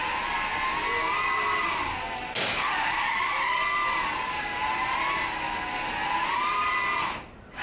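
Micro quadcopter's coreless brushed motors and propellers whining, the pitch rising and falling as the throttle changes. A sharp knock comes a little under two and a half seconds in, and near the end the whine cuts out for a fraction of a second, then picks up again.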